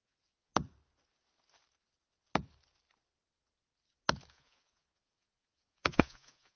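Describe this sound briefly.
An axe chopping a log.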